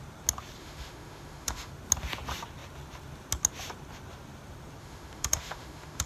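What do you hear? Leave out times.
Laptop keyboard being tapped in scattered, irregular keystrokes, single clicks and short clusters with pauses between them.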